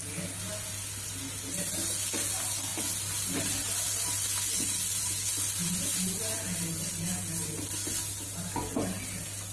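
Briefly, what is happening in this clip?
Sliced mushrooms sizzling in a nonstick wok as they are stirred and turned with a wooden spatula.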